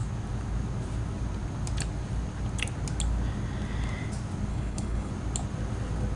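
Scattered sharp clicks of a computer mouse and keyboard, about seven of them spread over several seconds, over a low steady background hum.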